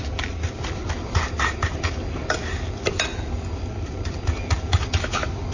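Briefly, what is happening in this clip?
Metal fork tapping and scraping against a glass pie plate while pressing panko breadcrumbs onto a chicken cutlet: irregular light clicks.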